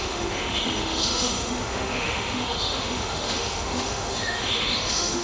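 Rose-ringed (Indian ringneck) parakeets calling repeatedly, short calls about once or twice a second, over a steady low background rumble.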